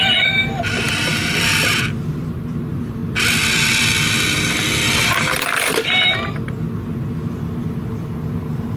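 A battery-driven novelty coin bank set off by a coin placed on its plate: its small motor whirs in two spells, the lid opens to take the coin, and a quick run of clicks comes as the mechanism snaps shut. After that it is quiet.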